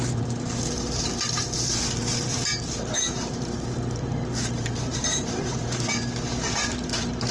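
Plastic wrapping crinkling and several sharp clicks and knocks as plastic-wrapped steel coat-rack parts are handled and taken from their box, over a steady low hum.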